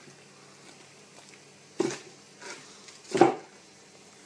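Plastic bag crinkling and rustling as it is handled on a plate, in three short bursts about half a second apart, the last one the loudest, over a faint steady hum.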